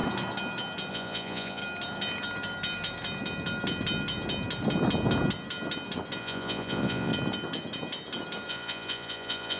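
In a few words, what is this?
railroad bell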